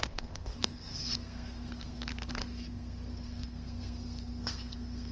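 Handling noise from a phone camera being moved: a quick run of small clicks and rustles in the first couple of seconds, a few more later, over a steady low electrical hum.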